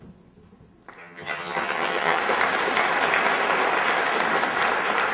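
Audience applause, starting about a second in and swelling quickly to a steady clapping.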